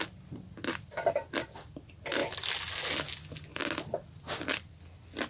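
Footsteps crunching over debris on a floor: a series of irregular crunches, with a longer scraping crunch near the middle.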